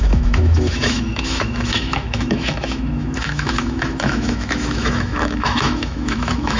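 Scattered clicks and taps of a K-pop album's cardboard and plastic packaging being handled and opened, with a sharp double click about five and a half seconds in.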